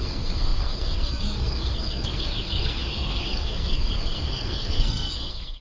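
Countryside ambience: birds chirping in quick repeated sweeping notes over a low steady rumble, cutting off suddenly near the end.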